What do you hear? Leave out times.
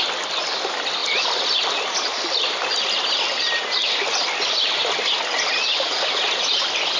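Mountain stream flowing over rocks: a steady splashing, bubbling water sound with no break. Small birds chirp faintly now and then over it.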